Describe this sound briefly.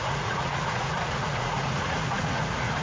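BR Standard class steam locomotive hauling a freight train, its running growing gradually louder as it approaches.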